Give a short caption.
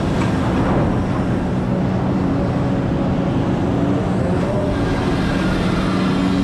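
Volvo EC950F mass excavator's diesel engine and hydraulics working under load as it digs and lifts a full bucket of earth, the engine note holding and shifting as the hydraulics take the strain.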